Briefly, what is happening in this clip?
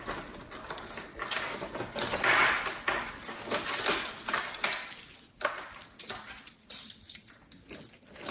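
Power-supply cables being pulled and sorted through the back of a metal computer case: irregular rustling, scraping and clicking of the cables and their connectors against the case, with a few sharper knocks.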